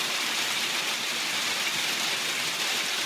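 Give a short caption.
A storm of hail and heavy rain pelting wet pavement and grass, heard as a dense, steady hiss that doesn't let up.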